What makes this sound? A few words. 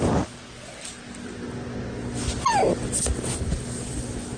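dog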